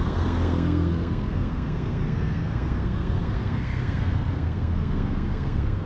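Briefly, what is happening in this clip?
Street traffic.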